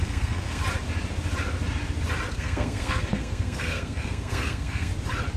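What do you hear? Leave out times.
A cow being milked by hand into a plastic bucket.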